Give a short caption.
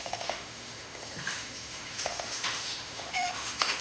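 An otter and a duck feeding from a steel bowl of kibble: sharp taps and clinks of bill and paws against the metal bowl, mixed with short squeaky animal calls.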